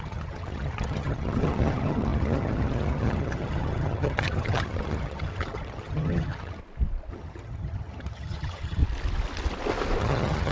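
Wind buffeting the microphone over seawater sloshing against rocks, with splashing as a released queenfish is dropped into the water and swims off.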